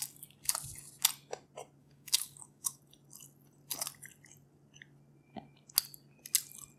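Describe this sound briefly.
Close-miked eating sounds of a person chewing soft grilled stingray and steamed rice: wet chewing, lip smacks and mouth clicks, coming in quick irregular bursts with brief pauses.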